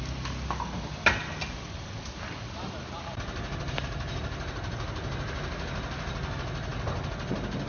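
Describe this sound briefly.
A vehicle engine idling steadily.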